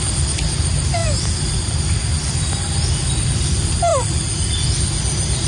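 Two short squeak-like animal calls, each falling in pitch, about a second in and again about four seconds in, over a steady low rumble and a faint high whine.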